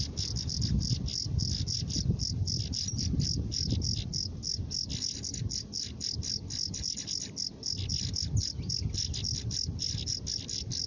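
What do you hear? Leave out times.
Saffron finch nestlings begging: an unbroken stream of rapid, high-pitched cheeps.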